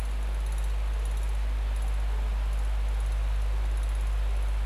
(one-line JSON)
{"title": "Berlin, C/O Photogallery - floor fan", "date": "2011-08-13 07:13:00", "description": "recorded with mics close to the blades of a floor fan in one of the exhibitions rooms", "latitude": "52.53", "longitude": "13.39", "altitude": "41", "timezone": "Europe/Berlin"}